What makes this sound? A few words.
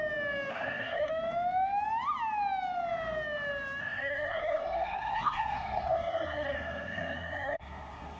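siren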